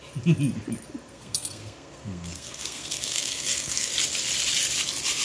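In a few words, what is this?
sneeze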